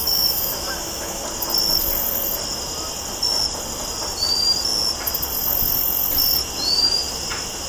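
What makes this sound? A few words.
squeak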